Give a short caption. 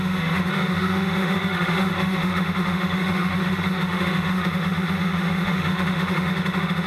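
Multicopter's propellers and electric motors droning steadily, picked up by its onboard camera; the pitch wavers slightly as it holds its hover.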